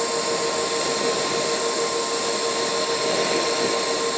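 TIG welding arc burning steadily as a bead is run along the joint: an even hiss with a steady mid-pitched tone underneath.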